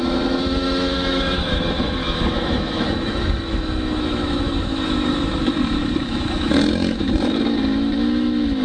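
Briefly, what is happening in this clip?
Dirt bike engine running under way, its pitch climbing and dropping several times with the throttle, over steady wind rush.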